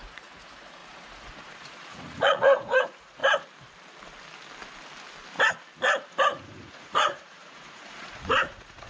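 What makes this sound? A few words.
dog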